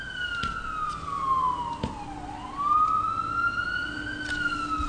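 A siren wailing faintly, one slow glide down in pitch, back up, then down again. Under it is a faint steady low hum.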